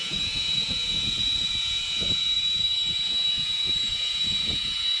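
Fishing boat's engine running steadily with a constant high whine, and wind buffeting the microphone in gusts.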